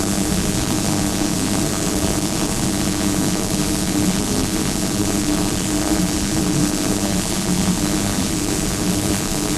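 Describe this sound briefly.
A steady electrical buzzing hum with hiss stands in for the programme sound. It never changes, and it is the sign of an audio fault on the tape recording.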